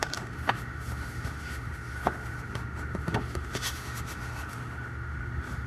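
Glossy paper photo insert being handled and unfolded: a few light clicks and rustles of the paper in the first four seconds, then little more, over a steady background hum.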